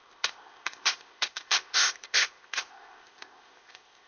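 Blue plastic Blu-ray keep case being handled: a run of about a dozen sharp plastic clicks and crackles, starting about half a second in and stopping about three seconds in.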